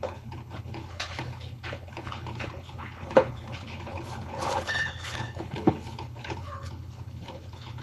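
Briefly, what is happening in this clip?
A cat scratching, pawing and rustling at a cardboard carton as it climbs into it: irregular small scratches and taps, with a few sharper knocks.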